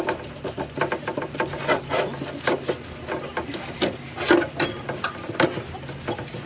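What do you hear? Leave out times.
Metal starter-motor parts being handled and scrubbed in a solvent wash tray: irregular scraping and rubbing, many small metal clinks and knocks, and wet splashing, over a steady low hum.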